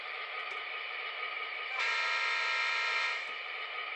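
The onboard sound system of an MTH HO-scale GP35 model locomotive plays a steady diesel engine idle. About two seconds in, a single horn blast lasting about a second and a half sounds over it, reproduced through the model's small speaker.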